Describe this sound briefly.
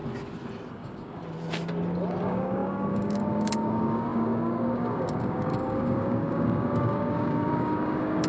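Engine and tyre noise of a BMW Z4 heard from inside its cabin at highway speed.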